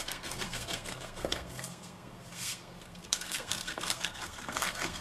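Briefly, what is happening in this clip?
Pizza wheel cutter rolling and pressing through a baked pizza crust on a wooden board: irregular crunching, rubbing and clicking strokes as the pizza is cut into slices.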